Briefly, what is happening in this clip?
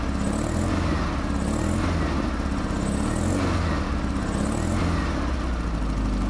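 1973 VW Beetle Baja Bug's air-cooled flat-four engine running loudly through its upswept open exhaust, cold and without a choke, so it is kept alive by working the carburettors' throttle.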